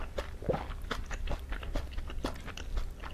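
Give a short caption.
A person chewing mouthfuls of crunchy soybean sprouts and seafood from a spicy braised seafood dish.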